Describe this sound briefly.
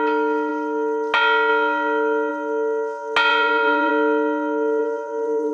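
A 1,000-pound 1904 mill bell (factory bell) rung by pulling its rope.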